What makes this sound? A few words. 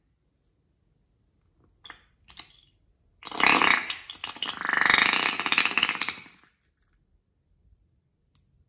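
slime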